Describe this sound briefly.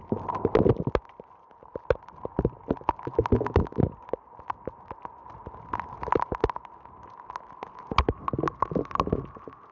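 Night thunderstorm heard through a sock-wrapped phone tied to a window: gusts of wind buffet the microphone in rumbling bursts, with dense crackling hits of rain.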